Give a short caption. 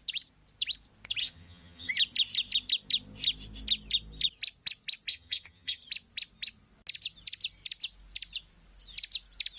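Bar-winged prinia (ciblek) singing.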